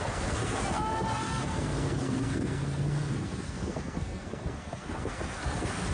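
Wind buffeting the microphone at an open truck window over a running pickup engine, with rushing water and mud splashing as a pickup ploughs through a muddy water hole; it gets louder about six seconds in.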